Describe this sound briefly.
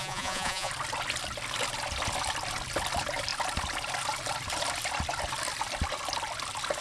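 A steady stream of running water splashing onto cubes of peeled aloe vera gel in a plastic colander while a hand rubs them, rinsing the slime off the gel.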